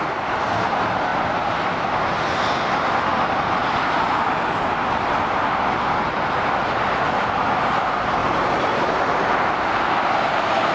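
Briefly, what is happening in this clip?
Motorway traffic passing below.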